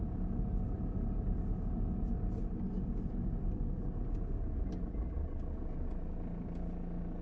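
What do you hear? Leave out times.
Car driving along a city street, heard from inside: a steady low rumble of engine and road noise.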